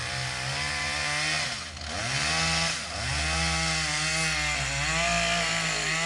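Chainsaw running under load as it cuts into a tree trunk. Its pitch dips briefly several times as the chain bites into the wood, then picks back up.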